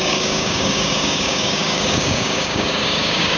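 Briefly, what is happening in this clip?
Portable sawmill's 27 hp twin-cylinder Kohler petrol engine running steadily under load as its saw blade cuts through a cypress macrocarpa log.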